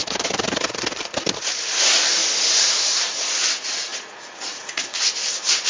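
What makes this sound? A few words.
insulation sheet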